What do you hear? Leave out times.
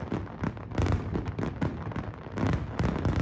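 Aerial fireworks shells bursting.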